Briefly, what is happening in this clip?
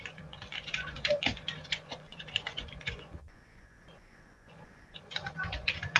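Typing on a computer keyboard.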